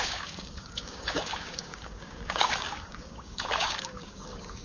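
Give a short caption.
Water splashing and sloshing in several short, irregular splashes, from a hooked roach being played close in at the surface of the river.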